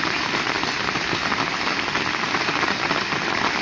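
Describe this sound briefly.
Heavy rain falling steadily, with many individual drops striking close by.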